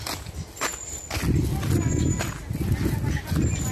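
Footsteps of a person walking on a paved path, filmed on a handheld phone, with wind buffeting the microphone in uneven low gusts from about one and a half seconds in.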